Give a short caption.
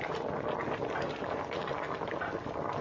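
Broth of a watercress boil-up boiling hard in a large uncovered pot, a steady dense bubbling and popping.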